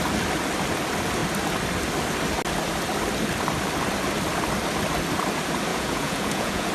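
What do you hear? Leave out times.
Steady rushing of a shallow stream flowing over rocks.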